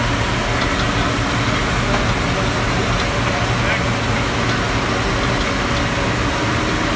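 Squash harvester running steadily in the field, heard from inside its cab: a constant low engine drone with the noise of the pickup conveyors, and a faint high whine over it.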